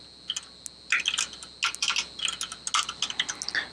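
Typing on a computer keyboard: quiet keystroke clicks in short irregular runs with brief pauses between, as a line of code is entered.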